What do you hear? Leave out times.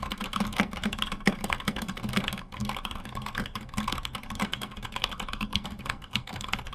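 Typing on an Input Club Kira mechanical keyboard fitted with tactile Hako box switches, Hako Violets and Hako Clears in turn. The keystrokes make a steady, rapid clatter broken by a few short pauses.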